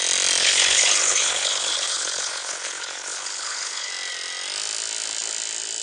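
Lombardini LDA96 single-cylinder air-cooled diesel of a Pasquali two-wheel tractor running under load as it works a rotary tiller through the soil. It is loudest about half a second in as the tractor passes close, then fades as it moves away.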